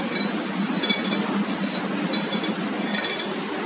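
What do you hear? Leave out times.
Workshop machinery noise: a steady low hum with many short, irregular high-pitched hissing bursts.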